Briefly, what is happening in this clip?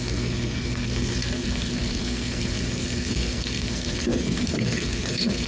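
Panfish fillets and green beans sizzling steadily as they fry in a cast-iron skillet.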